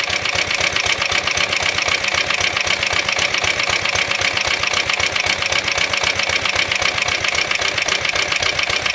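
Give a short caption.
Suffolk Iron Foundry 75G14 four-stroke single-cylinder side-valve petrol engine on a Suffolk Colt lawnmower, running steadily with an even, rapid firing beat through a replacement exhaust.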